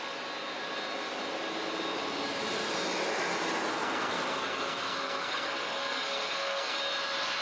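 Lockheed C-5 Galaxy's General Electric TF39 turbofan engines running at low power as the transport taxis past: a steady rush of jet noise with a steady whine, swelling about two and a half to three and a half seconds in.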